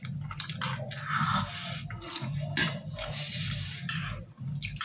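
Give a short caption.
Two people eating spicy instant noodles with metal forks: chewing and slurping, with sharp clicks of the forks and several short hissing breaths through the mouth.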